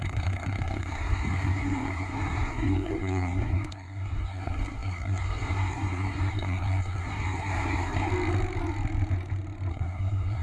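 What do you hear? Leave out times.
Mountain bike riding on pavement: knobby tyre rolling noise with heavy wind rumble on the camera microphone, and a hum that slowly rises and falls in pitch with speed.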